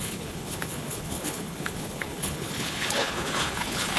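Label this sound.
marker pen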